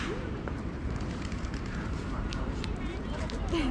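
Busy outdoor ambience: faint voices of people nearby over a steady low rumble on the microphone, with scattered light clicks.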